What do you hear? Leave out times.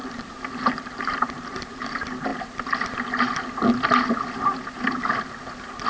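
Ocean ski (surfski) paddling at race pace.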